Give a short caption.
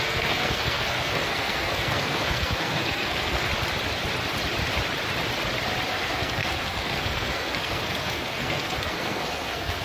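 Heavy rain falling steadily on a street and trees, with water running and splashing over the wet pavement, and occasional soft low thumps.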